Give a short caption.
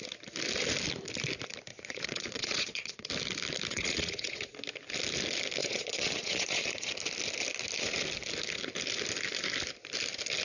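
Clear plastic bag crinkling and rustling as it is handled and pulled open, in uneven bursts full of sharp crackles.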